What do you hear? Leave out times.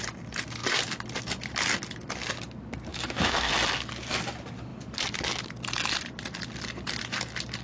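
Foil wrappers of Panini Prizm football card packs crinkling and tearing open, with cards sliding and being flipped through in between.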